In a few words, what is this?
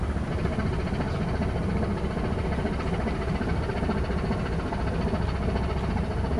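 ship engine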